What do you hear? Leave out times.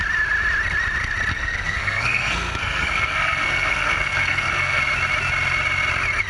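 Radio-controlled buggy's motor heard from a camera mounted on the car.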